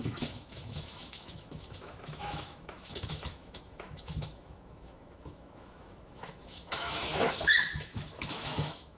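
A dog vocalising and scuffling while play-fighting with a cat: irregular clattering and short noisy bursts, loudest about seven and a half seconds in, before it goes quiet near the end.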